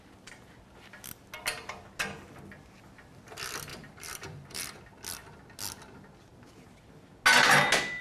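Hand-operated sheet metal brake being worked on 20-gauge sheet steel: a string of light metallic clicks and rattles, then a loud metal clang near the end that leaves a ringing tone for about a second.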